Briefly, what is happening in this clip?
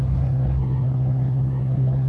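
Vehicle engine idling: a steady low hum that holds one pitch throughout, with no revving.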